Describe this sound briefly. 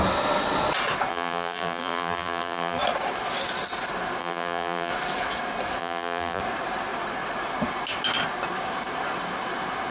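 A cast-iron skillet clanks against a frying pan as it is lifted off a pressed sandwich.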